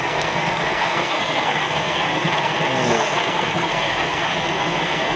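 Mountain stream water rushing, heard with the camera held underwater: a steady, even, muffled rush.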